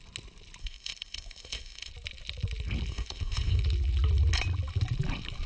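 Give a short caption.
Underwater sound picked up by a submerged camera.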